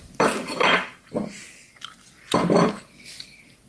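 Dishes and cutlery clattering in a few short bursts as things on a table are handled: twice in the first second, once briefly around a second and a half, and once more just past the middle.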